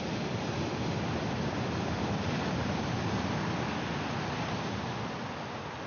Soundscapes > Nature
Ambiance Ocean Praia dos Moinhos Loop Stereo 01
Ocean - Close/Medium Recording - Loop Recorded at Praia dos Moinhos, São Miguel. Gear: Sony PCM D100.
ambience, azores, beach, coastal, environmental, fieldrecording, foam, loop, marine, natural, nature, ocean, portugal, praiadosmoinhos, relaxation, sand, saomiguel, sea, seaside, shore, soundscape, stereo, surf, water, waves, wind